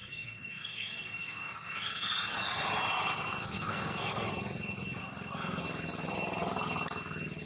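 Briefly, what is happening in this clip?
Steady high-pitched insect drone, holding two constant pitches throughout, over a soft background that swells and fades.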